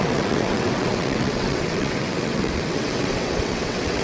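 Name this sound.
ocean waves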